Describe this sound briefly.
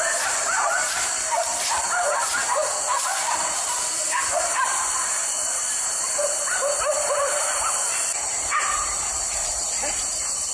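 Pack of hunting dogs on a chase, barking and yelping in quick strings of short high calls with brief pauses, faint.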